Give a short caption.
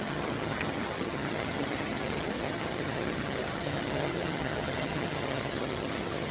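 Strong wind and choppy sea waves breaking along the shore, a steady rushing noise with the wind buffeting the microphone.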